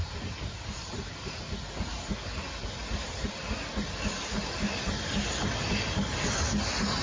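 Narrow-gauge steam tank locomotive 'Isaac' passing close at low speed: a regular beat of about four a second that grows louder as it nears, over a steady hiss of steam from its open cylinder drain cocks.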